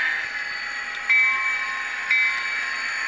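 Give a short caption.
Train sounds.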